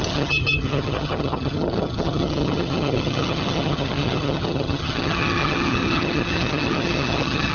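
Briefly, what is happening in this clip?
Vr 150h motorcycle running along a rough dirt track, its engine note mixed with wind and the rattle of the bike over the ruts.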